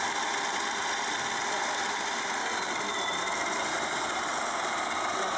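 Metal hybrid planetary gear train running fast, driven by an electric motor on one input and a power drill on the other: a steady mechanical whir of spinning gears and motors.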